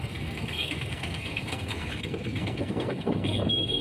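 Busy street traffic: motorcycle and auto-rickshaw engines running under a steady haze of road noise.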